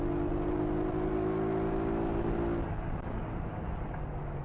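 Honda CG Titan 125's single-cylinder four-stroke engine under acceleration, its note rising steadily, then dropping away about three seconds in. Wind rumbles on the microphone inside the rider's helmet.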